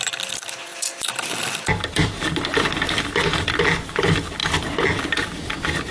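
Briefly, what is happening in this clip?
Screwdriver working screws out of a milling machine's speed-controller box, with irregular clicks, scrapes and small metal clinks as screws and parts are handled.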